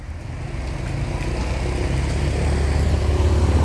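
Car engine and road rumble, growing steadily louder as the vehicle gathers speed.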